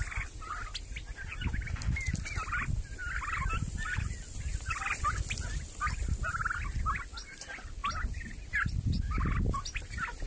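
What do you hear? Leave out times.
A flock of young domestic turkeys calling, many short calls overlapping without a break, with low rumbles now and then.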